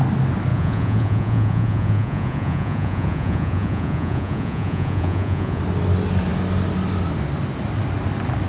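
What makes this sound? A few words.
traffic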